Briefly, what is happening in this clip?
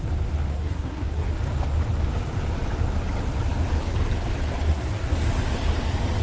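Steady rush of a small creek's water running over rocks, with a constant low rumble underneath.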